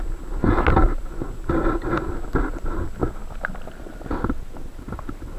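Water gurgling and sloshing around a submerged camera, with irregular clicks and knocks. A louder surge comes about half a second in, and the sound grows quieter toward the end.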